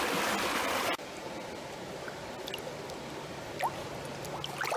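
Stream water rushing over rocks, cut off abruptly about a second in; then a quieter trickle with a few small drips and splashes as a hand lets a rainbow trout go in shallow water.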